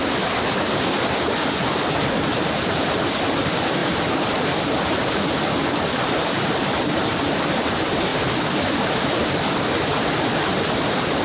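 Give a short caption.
Steady rushing of a shallow rainforest stream flowing over rocks, with a thin steady high tone running through it.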